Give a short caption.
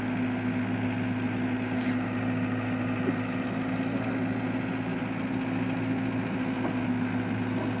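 Caterpillar 305.5D mini excavator's diesel engine running at a steady speed, an even hum that hardly changes.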